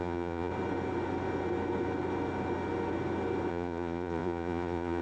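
Steady background hiss with a faint constant hum (room tone), with no distinct events.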